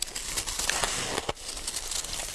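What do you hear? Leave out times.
Close-miked crunching and chewing of crumbly, powdery frozen ice: a continuous run of crisp bites and crackling chews.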